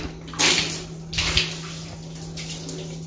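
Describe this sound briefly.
Water splashed from a bucket onto wet wooden boards in several bursts.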